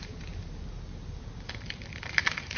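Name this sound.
plastic tape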